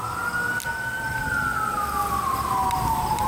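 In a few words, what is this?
siren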